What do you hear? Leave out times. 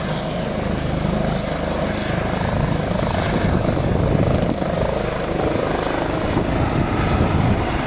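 Air-rescue helicopter lifting off and climbing away overhead: the steady noise of its turbine engines and rotor.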